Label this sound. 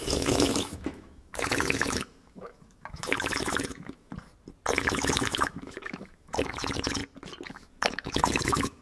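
water fountain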